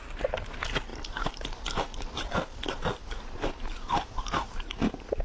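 Close-miked crunching and chewing of shaved ice topped with matcha powder: a dense run of irregular crisp crunches, mixed with a metal spoon digging through the ice in a glass bowl.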